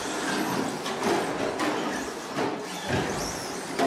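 Radio-controlled 1:10 short course trucks racing on a track: a steady noisy drone of motors and tyres, broken by about five sharp knocks.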